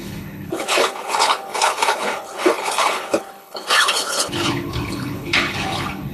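A metal whisk clinking and scraping against the sides of an aluminium pot as milk is stirred, in repeated irregular strokes, with a brief break about three and a half seconds in.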